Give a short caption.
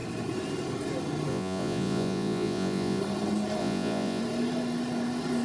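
Aircraft tow tractor's engine running under load as it tows an airliner, over a steady hum.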